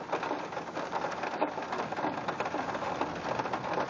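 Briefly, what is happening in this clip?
Steady rain of a thunderstorm, an even hiss of many drops falling without letup.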